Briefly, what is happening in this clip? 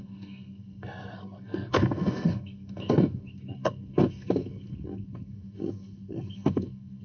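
Irregular knocks and clatter of gear and handling on a plastic fishing kayak.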